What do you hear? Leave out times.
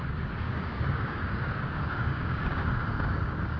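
Steady low rumble and rushing noise of a boat under way, with wind on the microphone.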